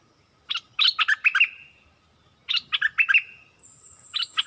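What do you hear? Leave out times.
Caged decoy bulbul (merbah lekir) singing to lure wild birds: phrase after phrase of quick, chattering notes with short pauses between them. A thin, high, steady note comes and goes in the background.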